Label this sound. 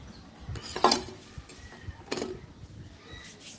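hand rubbing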